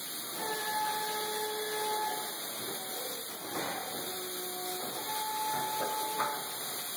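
A plastic injection moulding machine and its take-out robot running: a steady hiss with held whining tones that come and go. There are short knocks about four seconds in and again near the end.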